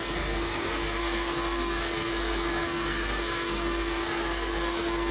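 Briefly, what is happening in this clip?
Hand-held hair dryer blowing steadily while hair is blow-dried: a constant rush of air with a steady motor whine.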